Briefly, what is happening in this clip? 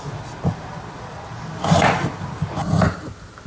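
Santoku knife chopping fresh ginger on a wooden cutting board.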